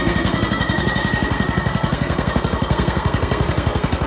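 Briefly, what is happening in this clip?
Briggs & Stratton 5 hp single-cylinder horizontal-shaft engine starting on a shot of starting fluid.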